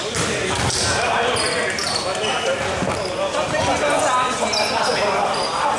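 Basketball game in a gym: a ball bouncing on the court, short high squeaks of shoes, and players' voices, echoing in the hall.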